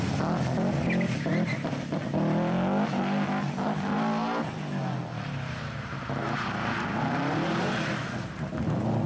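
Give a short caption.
Subaru rally car's flat-four engine revving hard, its pitch climbing and dropping through gear changes as the car slides on wet tarmac.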